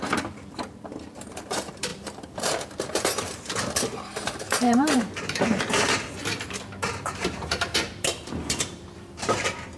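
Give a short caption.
Scattered clinks and knocks of dishes, pots and utensils being handled on a kitchen counter while cooking.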